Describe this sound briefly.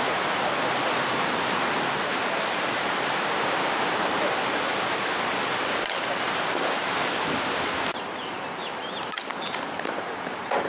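Softball bat hitting balls off a batting tee.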